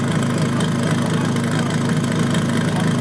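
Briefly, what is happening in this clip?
Portable fire-sport pump engine idling steadily.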